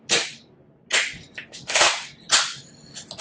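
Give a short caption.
Shell of a cooked mangrove crab cracking as it is pried open by hand.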